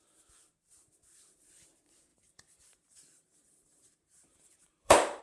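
Barber's hands during a head massage: faint, soft rubbing over hair and skin, then one loud, sharp crack near the end that dies away quickly.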